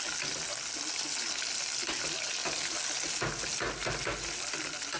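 Breaded chicken pieces sizzling and crackling in hot oil in a stainless steel pot, with several sharp clicks of metal tongs as the pieces are turned, mostly in the second half.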